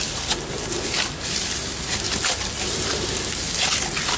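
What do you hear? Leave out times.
Cloud slime being squeezed, stretched and torn apart by hand.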